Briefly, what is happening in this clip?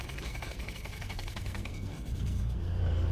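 A stiff hand brush scrubbing a brass candle holder in soapy water: fast, continuous wet scratching strokes.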